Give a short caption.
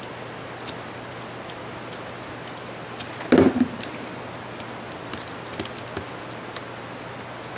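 Small plastic clicks and snaps from an HP Mini 5101 laptop keyboard as an Alt keycap and its scissor retainer clip are pressed into place. The clicks come singly and unevenly.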